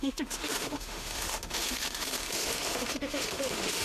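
A McDonald's paper takeout bag rustling and crinkling as it is handled and opened, in irregular crackles.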